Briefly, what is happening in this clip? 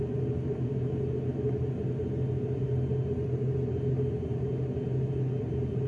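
An ATR 42-600's turboprop engines running while the aircraft stands still, heard inside the cabin: a loud, steady drone with two low, even hum tones that do not change.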